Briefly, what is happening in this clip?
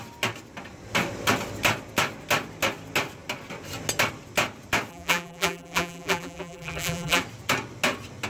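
Long knife chopping chicken shawarma meat on a large steel tray.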